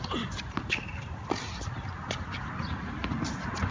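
Tennis ball knocks on a hard court, a few sharp, irregular hits and bounces, the loudest about one and a half seconds in.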